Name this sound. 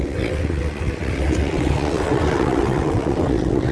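wind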